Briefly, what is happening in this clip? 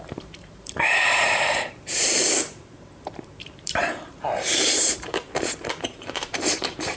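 Close-miked chewing of crunchy shredded green papaya salad, a dense run of small wet crunches.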